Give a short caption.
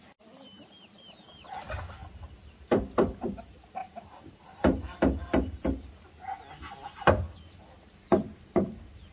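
A white domestic duck or goose-type waterfowl calling over and over in short honking bursts.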